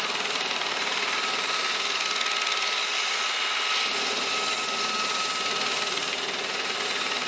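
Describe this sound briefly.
Aérospatiale Gazelle helicopter running on the ground with its turboshaft engine and rotors at speed: a steady high whine over the rotor noise.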